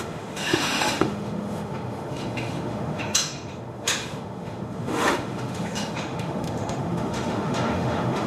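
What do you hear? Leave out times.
Steel jack stands and a floor jack being handled under a car: a series of sharp metal clanks with brief ringing.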